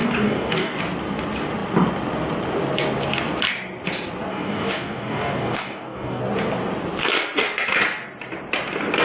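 Thin plastic optical sheets from an iPhone 6 LCD backlight being peeled apart and handled, giving irregular crackles and clicks. A cluster of louder crinkles comes near the end as a reflective sheet is crumpled in the hands.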